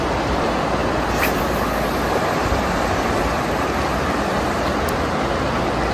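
Steady rushing noise of a wide, fast-flowing river, with a few faint ticks.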